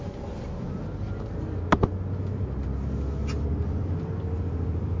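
Detroit Diesel Series 60 engine of an MCI D4000 coach bus running steadily, heard from inside the bus, with a sharp double click about one and a half seconds in and a few fainter clicks later.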